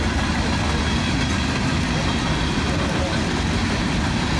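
Freight train cars rolling past on the rails: a loud, steady rumble, heard amid rain.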